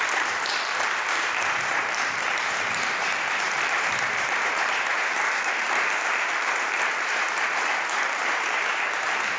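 Audience applauding, a steady clatter of clapping that dies away near the end.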